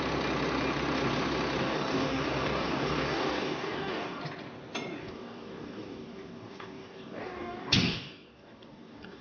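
Tractor diesel engine idling, switched off about three and a half seconds in. Afterwards a short wavering squeal and a sharp loud knock near the end.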